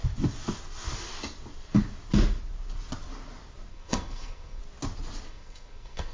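Light clicks and taps of trading cards in hard plastic holders being handled and set down on a desk, with one sharper knock about two and a half seconds in.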